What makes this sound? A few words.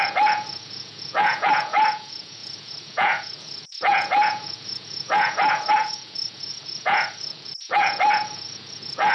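dog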